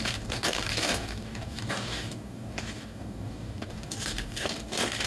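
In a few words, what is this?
card pack wrapper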